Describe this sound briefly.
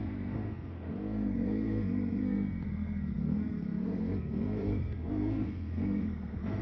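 Dirt bike engine under hard riding, its revs rising and falling again and again as the throttle opens and closes, with knocks and rattles from the bike over rough ground.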